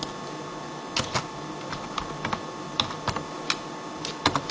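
Computer keyboard keys clicking as a word is typed: about a dozen short, irregularly spaced keystrokes over a steady background hiss and hum.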